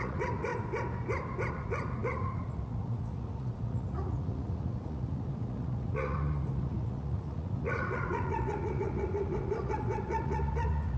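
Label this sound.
dog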